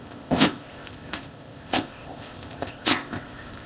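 Blue glitter slime being pressed and kneaded by hand, giving about five short, sharp squelches at uneven intervals.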